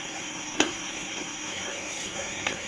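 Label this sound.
utensils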